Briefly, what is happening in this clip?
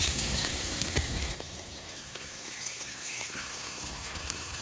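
Steak, mushrooms and asparagus sizzling on a hot slate over an open wood fire, with the fire crackling underneath.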